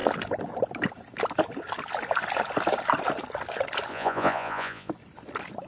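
Water sloshing and splashing in a plastic basin as a hand scrubs a plastic toy vehicle in muddy water. The splashing is irregular and eases off near the end.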